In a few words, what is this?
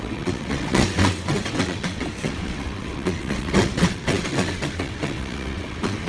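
freight train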